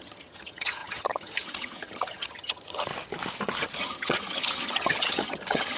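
Garlic being peeled by hand: irregular crackling and rustling of the papery skins, with light taps as cloves are set down on a wooden chopping board.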